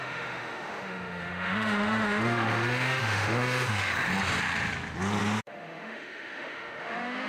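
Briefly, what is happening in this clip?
Historic rally cars on a snowy special stage passing one after another, each engine building from a distance to full throttle as the car goes by, its pitch rising and dipping with throttle lifts and gear changes. Among them are an Opel Manta and a Mk2 Ford Escort.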